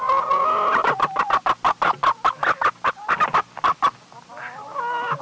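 Chicken clucking: a quick run of short clucks, about five a second, for some four seconds, then a few longer, drawn-out calls near the end.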